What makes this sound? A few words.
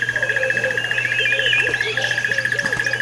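birds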